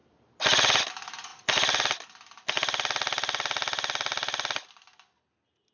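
King Arms Black Rain Ordnance BRO-15 airsoft electric rifle (AEG) firing on full auto: two short bursts, the first the loudest, then a longer burst of about two seconds.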